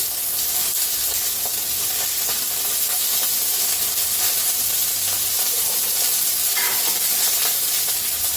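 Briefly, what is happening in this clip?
Herbed chicken breast sizzling in a frying pan: a steady hiss with a few crackles and spits.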